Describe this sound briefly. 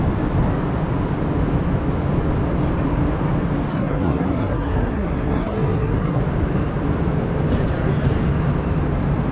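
Steady outdoor city ambience.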